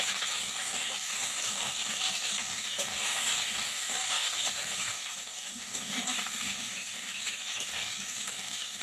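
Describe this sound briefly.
Pieces of katla fish frying in hot oil in a wok, a steady loud sizzle that is strongest just after the fish go in and gradually eases off.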